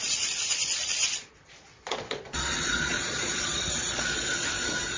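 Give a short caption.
Dental unit instruments hissing during treatment.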